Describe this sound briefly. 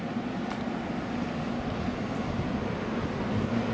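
MetroLink light-rail train at the station platform: a steady hum over a bed of outdoor noise.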